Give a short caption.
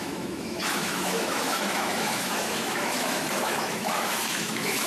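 Pool water splashing from a child swimming backstroke, her arms and finned feet striking the water in irregular splashes.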